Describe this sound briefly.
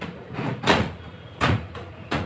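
A window frame and its panes being handled and wiped during cleaning.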